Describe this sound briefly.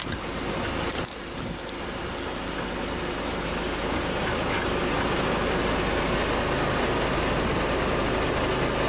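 A car running close by while its tyre rolls over and crushes foil cups.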